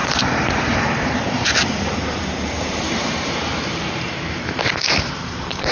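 Steady low rumble of outdoor background noise, with a few short clicks near the start, about one and a half seconds in and again about four and a half seconds in.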